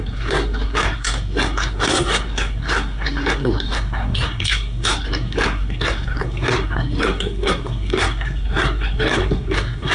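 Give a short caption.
Close-miked eating sounds: chewing and crunching a salad of sweet potato leaves (talbos ng kamote) eaten by hand, a quick run of small clicks and crunches with a few louder bites. A steady low hum runs underneath.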